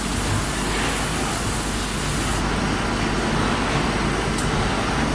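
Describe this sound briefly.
Hot coil spring winding machine line running, a steady mechanical noise as a red-hot steel bar is fed along its roller conveyor.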